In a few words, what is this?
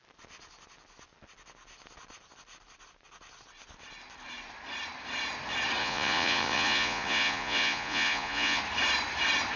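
clatter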